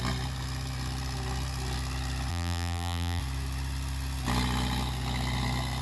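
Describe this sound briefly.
Small crawler bulldozer's diesel engine running steadily as it pushes dirt.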